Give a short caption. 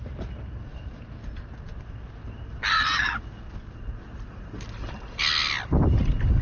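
Seagulls calling.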